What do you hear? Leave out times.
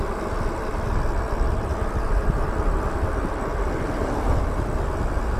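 Wind buffeting the microphone of a camera mounted on a moving e-bike, with tyre and road noise underneath. It is an even, unpitched rush, heaviest in the low end, that rises and falls slightly as the bike rolls along.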